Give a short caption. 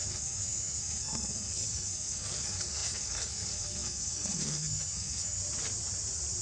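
Steady high-pitched drone of insects, unbroken throughout.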